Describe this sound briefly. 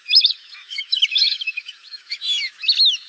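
Fulvous whistling ducks whistling.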